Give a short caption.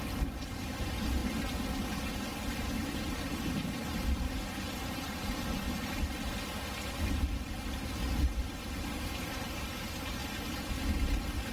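Steady rain pouring down, its drops splashing on a hard surface, with a low rumble swelling up now and then.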